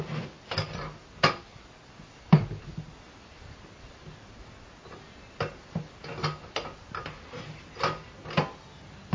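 Manual tire changer being worked with its long steel mount/demount bar on a motorcycle tire: a dozen or so irregular sharp metal clicks and knocks as the bar levers the tire bead over the rim, with a quieter pause in the middle.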